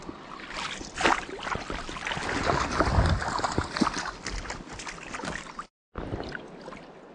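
Small brown trout splashing and thrashing in the water as it is landed: a busy run of splashes for about five seconds, loudest about a second in. It cuts off suddenly and gives way to the steady rush of the stream.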